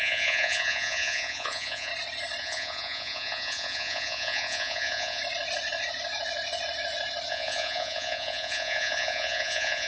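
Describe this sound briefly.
Fire engine running at its pump panel.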